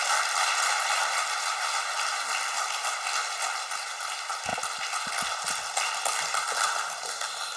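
Audience applauding steadily, easing off a little near the end.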